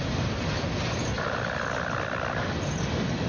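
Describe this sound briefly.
A CSX GE Evolution-series diesel locomotive passes with its engine running.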